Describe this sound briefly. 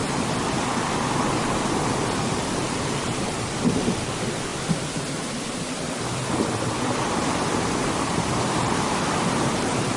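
Steady rain with a thunderstorm.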